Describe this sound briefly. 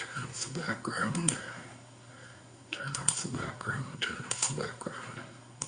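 Computer mouse clicking: a handful of short, sharp clicks, some in quick pairs, as settings are toggled in software. Faint low murmured speech comes in between.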